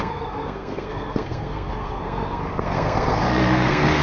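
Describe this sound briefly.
Stark Varg electric dirt bike riding a rough, muddy trail: the electric motor whines, its pitch rising and falling with throttle and speed, over the rattle of the drivetrain, suspension and knobby tyres, with a few sharp knocks as the bike hits bumps.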